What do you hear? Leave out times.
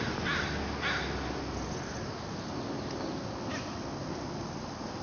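Crows cawing in quick runs of short caws.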